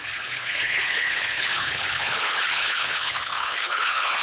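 Vintage HO scale Sampson Zephyr model train with a rubber-band drive running along the track, a steady mechanical running noise from the drive and wheels on the rails.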